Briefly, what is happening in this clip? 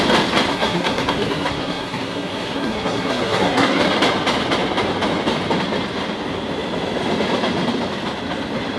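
Freight train cars rolling past close by, wheels clacking over the rail joints.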